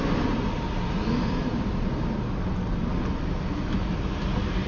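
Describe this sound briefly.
Road and traffic noise on a wet city street, heard from inside a moving car: a steady low rumble of tyres and engines.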